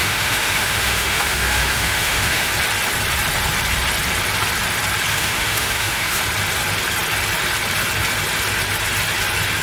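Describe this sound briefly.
Onion, parsnip and mushrooms frying in oil in a pan, a steady sizzle.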